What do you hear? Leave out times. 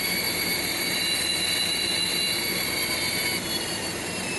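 Small-speaker sound of an MRC decoder in an N-scale Kato F7A: a steady diesel engine hum.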